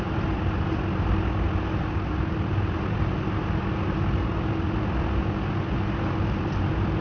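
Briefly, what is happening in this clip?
A steady low hum over even background noise, with a few faint light clicks.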